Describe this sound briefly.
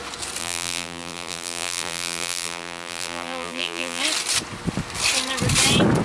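Gift wrapping paper being torn and crumpled by hand, a series of short crackling rips.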